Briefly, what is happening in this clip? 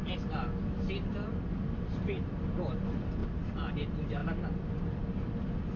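Diesel engine of a Scania heavy truck, heard from inside the cab while driving, a steady loud drone.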